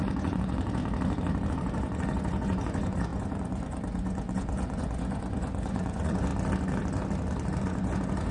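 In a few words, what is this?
car engine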